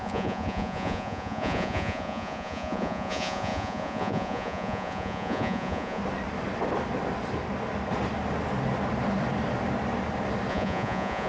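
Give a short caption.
Odakyu 3000 series electric train running at speed, heard inside a motor car: steady hum and whine from its Mitsubishi IGBT VVVF inverter and totally enclosed traction motors over the rolling noise of the wheels.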